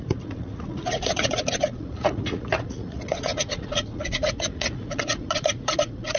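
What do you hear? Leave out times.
Drink-making at a cafe counter: ice cubes clattering and clinking into plastic cups in quick bursts.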